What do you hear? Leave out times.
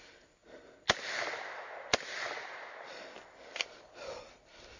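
AR-15 carbine shots with a ringing echo among the trees.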